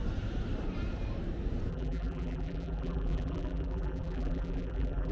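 Large airport terminal concourse ambience: a steady low rumble with the indistinct voices of people passing by.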